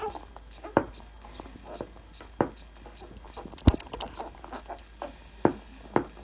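A skateboard on a hard wood-look floor, with scattered sharp knocks and clicks as its wheels tap back down while the rider tries to hold a wheelie; the loudest knock comes about three and a half seconds in.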